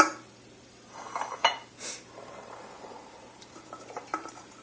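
Scattered light knocks and clinks of aluminium cans and glass bowls being picked up and set down on a stone countertop, with a few short ringing clinks near the end.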